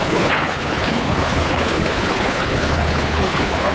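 Sea waves washing in a sea cave around a small boat, with a low steady hum underneath.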